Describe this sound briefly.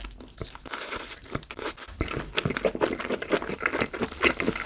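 Close-miked eating of a glazed grilled chicken leg: biting, chewing and tearing the meat.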